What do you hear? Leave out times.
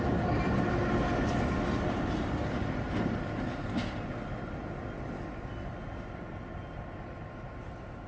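Series 661 diesel-electric locomotive.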